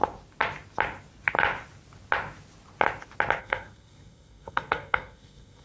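Round silicone push-pop fidget toy having its bubbles pressed one after another: about sixteen sharp pops in an irregular series, some in quick pairs and triples.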